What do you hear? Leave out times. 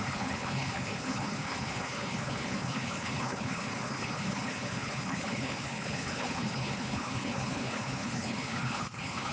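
Steady, continuous running noise of workshop machinery, a machine tool or motor humming without a break.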